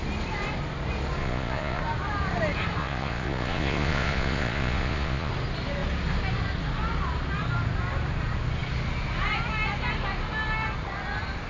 New Taipei City, Taiwan - Traditional markets